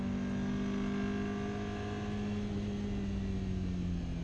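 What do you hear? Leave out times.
Race-prepared Lotus Twin Cam four-cylinder engine of a Tornado Fiat 600, heard from inside the cabin on track.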